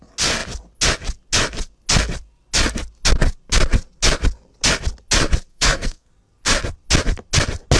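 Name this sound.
slime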